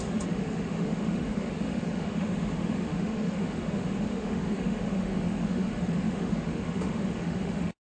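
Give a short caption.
Strained tomato purée poured into a hot clay cazuela on a gas burner.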